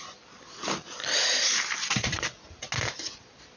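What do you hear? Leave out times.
Pages of a thick paper book being turned by hand: soft paper rustling in two spells, with a few light clicks.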